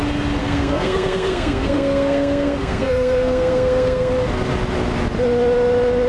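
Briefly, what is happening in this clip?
Yamaha XJ6's inline-four engine running at high revs while riding at speed, with wind noise on the microphone.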